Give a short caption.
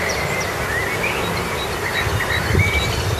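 Outdoor farmyard ambience with many small birds chirping and twittering faintly throughout.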